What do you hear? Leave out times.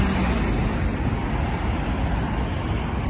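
Road traffic noise: a steady rumble of passing cars.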